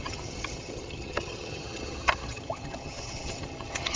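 Low steady rumble with a faint hum, the background of a boat on the water, broken by a few short light clicks and taps from handling the fish and tape measure.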